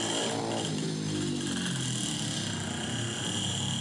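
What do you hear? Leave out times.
A motorcycle passing on the street.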